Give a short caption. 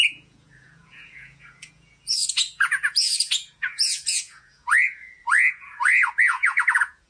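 White-rumped shama singing.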